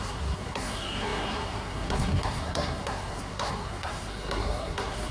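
Light, irregular clicks and taps, a few a second, over a faint steady hum.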